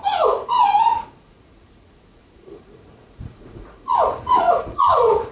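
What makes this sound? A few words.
puppy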